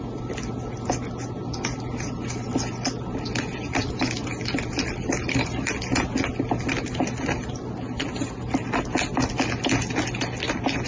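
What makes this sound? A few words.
spoon stirring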